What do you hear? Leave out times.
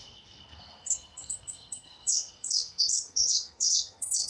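Caged saffron finch (jilguero dorado) singing.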